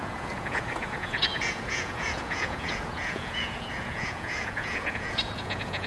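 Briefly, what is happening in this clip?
Ducks quacking in bouts of rapid, chattering quacks.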